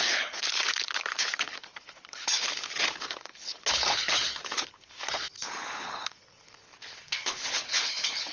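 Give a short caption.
Lumps of charcoal clinking and clattering as they are dropped by hand into a stainless steel charcoal chimney starter, in irregular bursts.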